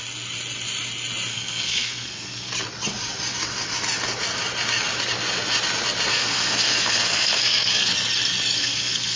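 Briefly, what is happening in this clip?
Battery-powered toy train running on plastic track.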